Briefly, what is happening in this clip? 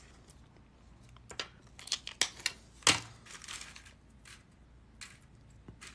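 Small metal parts being handled on a hard tabletop: metal mandrel rods, jump rings and paperclips clinking and tapping in scattered clusters of short clicks.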